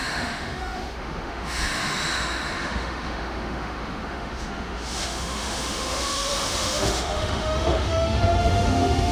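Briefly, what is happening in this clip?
Keikyu 1500 series electric train on the rails, growing louder as it approaches, with rail noise and high hissing patches.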